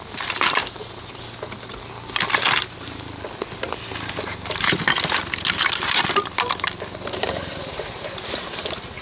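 Dry split kindling sticks being laid and shifted in a clay charcoal stove: scattered light clicks and knocks of wood on wood and on the stove, in short clusters, busiest about halfway through.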